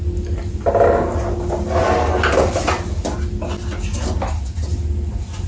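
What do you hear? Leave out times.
Plastic-foam wrapping rustling and crinkling as an AV receiver is unwrapped and handled, with scattered knocks and taps.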